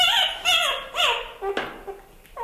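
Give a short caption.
A puppy whimpering and yelping: repeated high cries that rise and fall in pitch, coming in runs with short pauses.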